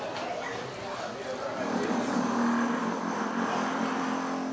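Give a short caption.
Busy crowd of shoppers talking, a steady murmur of many voices.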